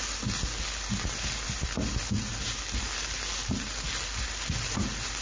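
Chopped onions, garlic, green chillies and curry leaves sizzling in hot oil in a non-stick pan, with a spatula stirring through them in repeated short scrapes against the pan. The onions are being sautéed until they soften.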